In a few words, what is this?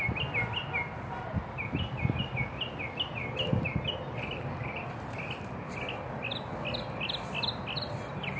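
bird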